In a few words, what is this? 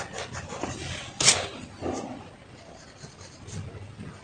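pencil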